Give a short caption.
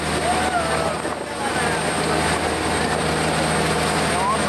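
A passenger boat's engines run steadily at speed, with a strong wind rush over the open deck and the microphone. Passengers' voices sound over it.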